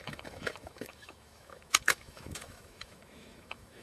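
Scattered light clicks, ticks and rustles of a player moving over gravel with kit on, with two sharp clicks close together about two seconds in, louder than the rest.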